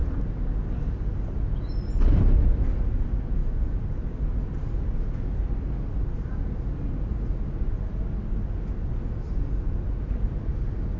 Breite Str., Köln - midnight ambience /w rattling exhaust
Cologne city, midnight ambience, exhaust / ventilation is rattling, someone puts up posters, a car is starting
(Sony PCM D50, Primo EM172)